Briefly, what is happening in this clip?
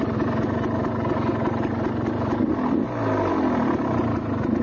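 Motorcycle engine running under way, its revs rising and falling again and again.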